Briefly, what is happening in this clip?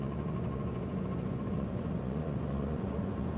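Mercedes-Benz Citaro C2 city bus engine idling steadily.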